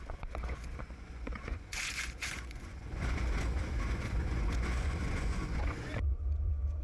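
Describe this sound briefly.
Wind buffeting the microphone with water spray and knocks as a rigid-hull inflatable boat runs over the sea.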